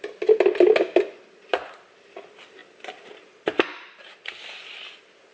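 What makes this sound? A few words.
pouring oats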